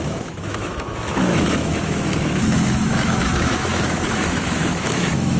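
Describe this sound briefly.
DeWalt cordless single-stage snow blower running, its electric motor humming steadily while the auger churns and throws snow. The motor's pitch briefly sags and recovers a few times.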